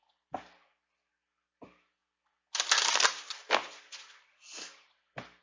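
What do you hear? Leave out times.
Oracle cards being shuffled and handled.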